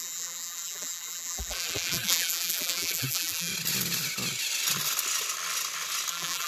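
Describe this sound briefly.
Plastic toy trains and parts clattering and clicking as they are handled, with a short quiet gap.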